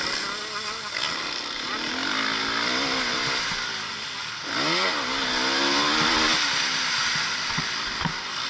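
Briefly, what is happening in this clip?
Motocross bike engine heard from onboard, revving up in repeated rising sweeps and dropping back as the rider accelerates, shifts and backs off over the track.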